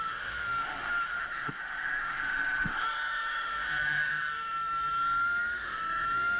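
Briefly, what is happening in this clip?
Two-stroke Go-Ped racing scooter engine running at high revs.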